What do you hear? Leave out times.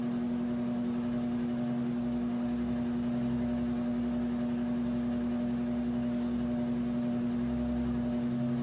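Steady, unchanging hum with a faint hiss underneath: small-room tone with no speech.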